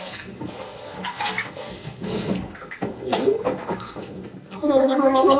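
Bathwater splashing and sloshing as toddlers play in a bathtub, with scattered small splashes and knocks from plastic cups. Near the end a young child's voice comes in loudly with a long held note.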